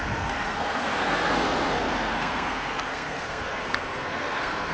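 Road noise of a passing vehicle, swelling to a peak about one and a half seconds in and then easing off.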